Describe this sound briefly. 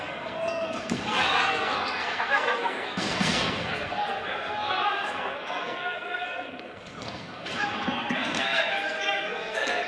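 Dodgeballs being thrown and bouncing on a hardwood gym floor, with sharp smacks scattered through the rally.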